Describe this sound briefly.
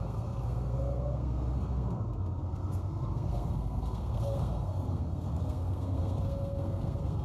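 Scania K230UB bus's 9-litre DC09 engine and ZF Ecomat 5-speed automatic gearbox, heard from inside the saloon while under way. Beneath a steady low rumble, the gearbox whine climbs in pitch through each gear and drops back at each upshift, several times over.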